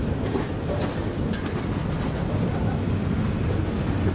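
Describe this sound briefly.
Train cars rolling past close by: a continuous rumble with wheels clicking over the rail joints in an irregular clatter.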